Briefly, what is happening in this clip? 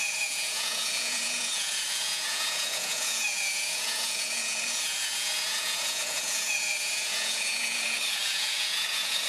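Small battery-powered hobby motor and gearbox of a 3D-printed walking robot running steadily: a continuous whirring grind of plastic gears.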